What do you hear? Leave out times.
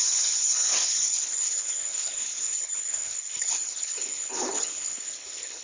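Ground pork sizzling in hot oil in a large aluminium wok.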